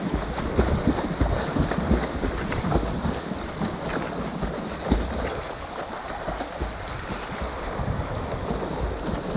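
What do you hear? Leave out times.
Water splashing and sloshing around a stand-up paddleboard as wetsuited swimmers swim freestyle close alongside, with wind rumbling on the microphone.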